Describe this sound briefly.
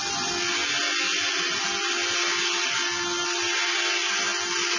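Steady mechanical whine and hiss of running machinery, a motor's even hum tones holding over a constant noise.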